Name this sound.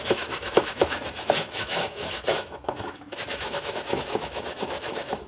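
scrub brush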